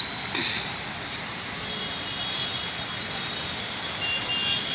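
Steady traffic noise from a jammed road of cars, auto-rickshaws and motorbikes, with a short high beep at the start and another, louder one at the end.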